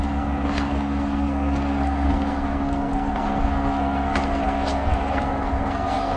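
A steady motor hum holding an even pitch, with wind rumbling on the microphone and the light clicks of footsteps.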